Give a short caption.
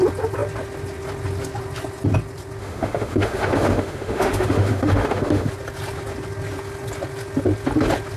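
Dishes being washed at a kitchen sink: scattered clinks and knocks of dishes and a pan being handled, with spells of running water, over a steady hum.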